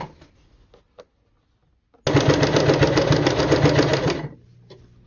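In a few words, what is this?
sewing machine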